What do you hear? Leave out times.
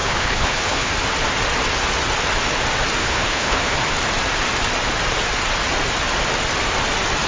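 Steady rain falling, an even hiss of drops with a few slightly louder spatters now and then.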